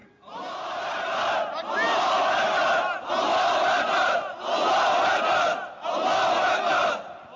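A large group of men chanting in unison: about five loud shouted chants of roughly a second each, in quick succession. This is the battle cry closing a Syrian armed group's recorded formation announcement.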